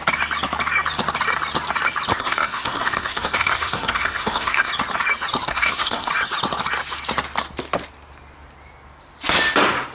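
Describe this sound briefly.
A floor pump being worked stroke after stroke to pressurise a homemade air cannon.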